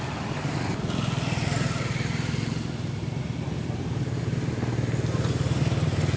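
Motorcycle engine running steadily with an even, rapid low throb.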